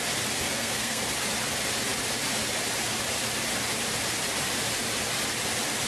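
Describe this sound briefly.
Steady, even hiss of rushing noise, strongest in the treble, without breaks or changes.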